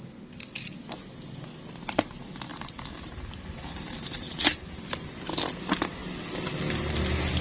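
Clear plastic wrapping crackling and crinkling as fingers peel and handle it, with several sharp crackles. A low rumble builds near the end.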